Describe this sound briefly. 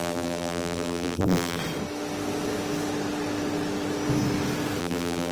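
SD-1530 linear ATC CNC router running as its spindle mills grooves into a panel: a steady whine over the rush of dust extraction.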